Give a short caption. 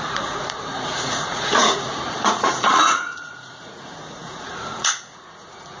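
Handling of a Panasonic electric rice cooker: a scattering of sharp knocks and clicks as the lid is set on the pot and the cooking switch is pressed.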